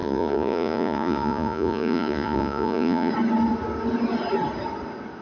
Sound effects > Vehicles
city tram
A tram driving by
tram, tramway, transportation, vehicle